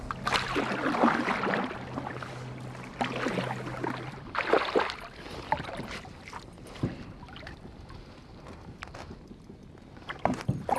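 Water splashing beside a canoe as a hooked fish thrashes at the surface, in several irregular bursts.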